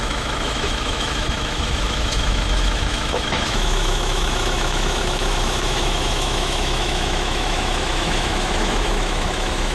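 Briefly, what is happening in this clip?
A car engine idling steadily, with a few faint clicks over it.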